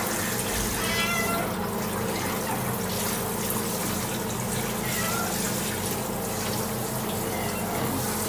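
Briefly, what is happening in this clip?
Water spraying from a handheld shower head onto a cat being bathed. The cat meows repeatedly, in short wavering calls.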